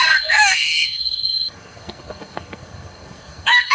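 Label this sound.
rooster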